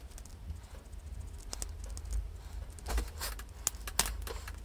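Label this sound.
makeup packaging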